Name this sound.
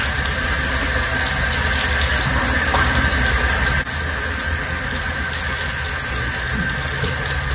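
water tap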